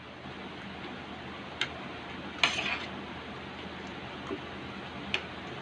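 Eating sounds from crispy roast chicken eaten by hand: a few light clicks spread through, and a short crackly crunch about two and a half seconds in.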